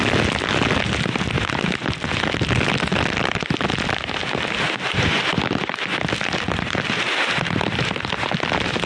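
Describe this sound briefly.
Typhoon rain pouring down while strong wind gusts thrash the trees.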